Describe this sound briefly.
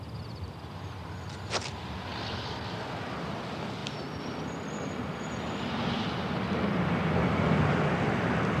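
Pickup truck pulling away at night.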